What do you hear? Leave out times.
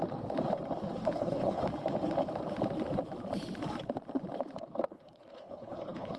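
Riding noise picked up by a cyclocross racer's onboard camera: a rushing mix of wind on the microphone and tyres rolling over the course, swelling and easing, with several brief dips.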